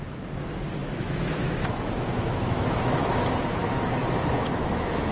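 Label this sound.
noise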